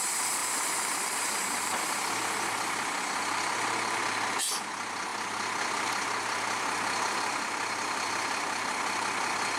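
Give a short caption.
Volvo WX64 front-loader garbage truck with a Maxon body running its engine and hydraulics as the front forks lift a wheeled cart over the cab and tip it into the hopper. It is a loud, steady mechanical noise.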